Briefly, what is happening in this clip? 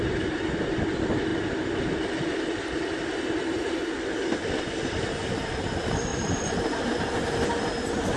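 Rhaetian Railway passenger train running on a curve: a steady rumble of wheels on rail with a few faint, brief high squeals from the wheels.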